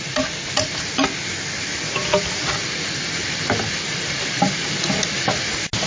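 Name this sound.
wood chopping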